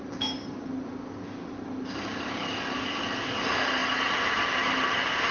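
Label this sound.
hub motor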